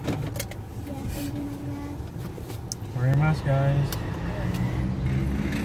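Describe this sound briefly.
Indistinct talking over car and car-park noise.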